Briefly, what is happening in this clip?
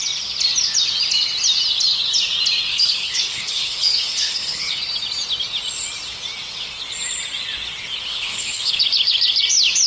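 Several small songbirds singing together: rapid trills and twittering chirps that overlap and swell louder in spells.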